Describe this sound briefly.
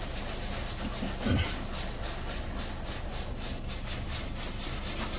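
Car-wash air dryer blowers, heard from inside the car cabin.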